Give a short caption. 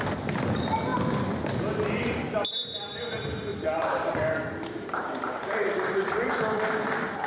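A youth basketball game on a hardwood gym floor: the ball bouncing and players' shoes squeaking, with spectators' and players' voices echoing in the hall.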